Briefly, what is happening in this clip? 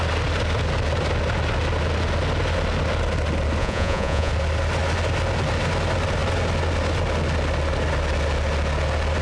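Heavy wood chipper engine running steadily and loudly.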